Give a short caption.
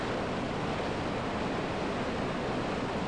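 Whitewater river rapids rushing in a steady, unbroken wash of noise.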